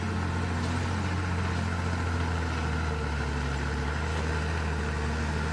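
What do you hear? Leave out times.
Heavy diesel engine of earthmoving machinery running steadily.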